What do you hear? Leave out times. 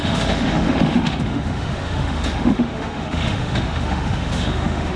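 Landini DT85 4WD tractor's diesel engine running steadily under load as its front blade pushes mud and limestone, with scattered clicks and knocks.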